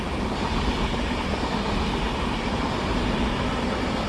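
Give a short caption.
ÖBB Railjet electric passenger train passing on the track.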